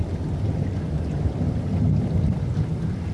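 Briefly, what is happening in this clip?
Heavy rain, an even hiss.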